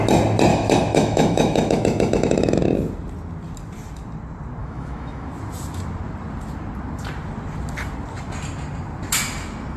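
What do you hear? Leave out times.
A bowling ball dropped from a ladder strikes an insole on a cinder block.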